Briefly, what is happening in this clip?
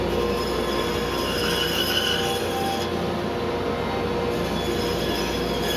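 A woodworking power tool running with a steady whine, with three stretches of added higher hiss.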